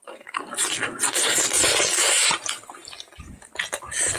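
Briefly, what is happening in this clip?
Close-miked chewing of smoked pork leg and rice eaten by hand, in several bouts with short wet clicks and smacks between them.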